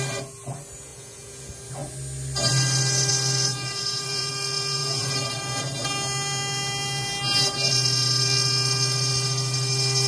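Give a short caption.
The 2.2 kW spindle of a Workbee CNC router running steadily as a V-bit engraves a design into a wood board, a hum with a whine on top.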